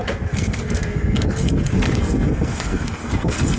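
Bike ridden fast over a rough dirt trail: wind rushing over the microphone, with the continuous rattle and quick knocks of the bike and tyres over bumps.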